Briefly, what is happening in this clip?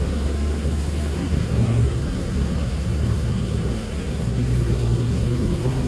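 Flat rice noodles being slurped and chewed over a steady low rumble and hiss.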